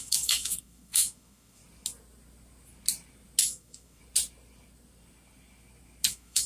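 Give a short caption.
Scattered sharp clicks and clinks of small metal hand tools and bolts being handled on a workbench.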